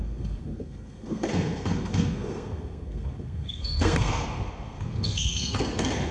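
Squash rally: the ball smacking off rackets and thudding against the walls at irregular intervals, with short high squeaks of court shoes and footsteps on the wooden floor, in the enclosed court.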